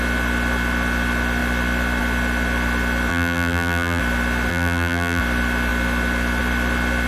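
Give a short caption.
Steady electrical hum made of several fixed tones.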